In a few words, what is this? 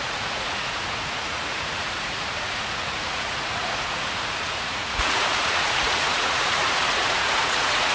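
river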